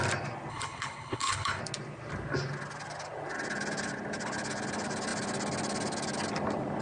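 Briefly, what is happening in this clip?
Felt-tip marker rubbing on paper as a drawing is coloured in, broken by two clusters of sharp plastic clicks: marker caps snapping on and off and markers knocking on the desk as they are swapped.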